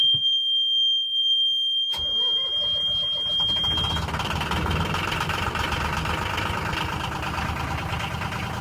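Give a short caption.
A steady high-pitched warning buzzer sounds from the engine panel.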